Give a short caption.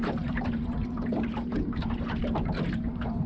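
Sounds aboard a small fishing boat: a steady low hum runs throughout, with irregular knocks and taps against the boat scattered across it.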